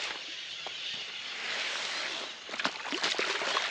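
A large fish splashing and thrashing at the water's surface as it is released from a landing mat back into a lake, the splashing setting in sharply about three seconds in.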